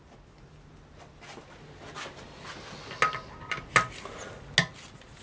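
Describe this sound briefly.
Metal hand tools clinking and tapping against the aluminium case of a Ford 5R55S automatic transmission during teardown: scattered sharp clicks throughout.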